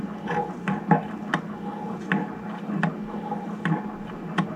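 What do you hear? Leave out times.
Low-temperature Stirling engine running.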